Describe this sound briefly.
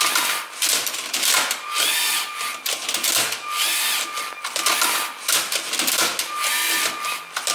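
LEGO SPIKE Prime Rubik's Cube solving robot at work: a rapid, irregular clatter of plastic clicks and knocks as its arm tips the cube and its turntable twists the layers.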